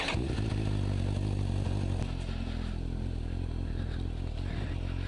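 Suzuki GSR750's inline-four engine running as the motorcycle rides along a wet road, heard from a camera on the bike. It picks up briefly in the first half second, then holds a steady note under a constant wash of road and wind noise.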